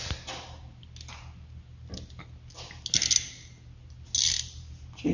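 Ratchet wrench being fitted with a socket and extension: a few light clicks, then two short clicking rattles about three seconds in and again a second or so later.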